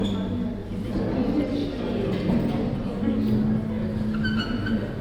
Bergisch Gladbach, Deutschland - Bensberg, Technologie Park, exhibition opening
Inside a bureau or office building of the Technologie Park during an exhibition opening of local artists. The sound of the room and the audience before the opening concert - an anouncement.
soundmap nrw - social ambiences, art places and topographic field recordings